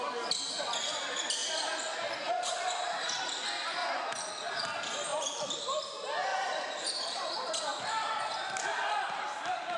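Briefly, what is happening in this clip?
Basketball being dribbled on a hardwood gym floor during play, with indistinct players' voices echoing in the large hall.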